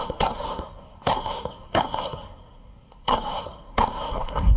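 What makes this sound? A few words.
pistol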